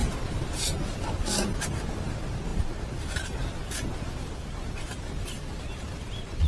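A series of short scraping and rustling strokes, about seven in all, over a steady low rumble. Faint bird chirps come in near the end.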